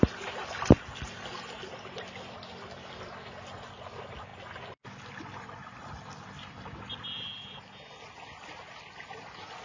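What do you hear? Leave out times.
Water rushing and churning steadily in a narrow grassy stream channel.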